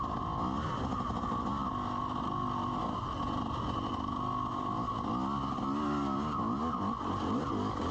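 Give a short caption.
Two-stroke dirt bike engine running under way on a trail ride.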